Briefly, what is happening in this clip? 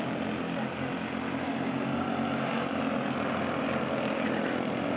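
Several quarter midget race cars at racing speed, their small Honda engines buzzing together in a steady drone.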